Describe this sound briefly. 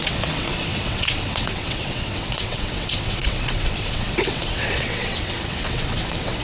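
Sulphur-crested cockatoos cracking sunflower seeds in their beaks: an irregular run of sharp cracks and clicks as the husks split.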